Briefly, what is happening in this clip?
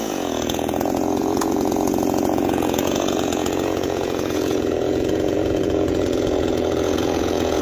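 Neo-Tec NCS5800 58cc two-stroke chainsaw held at a steady high pitch at full throttle while cutting through an ash log.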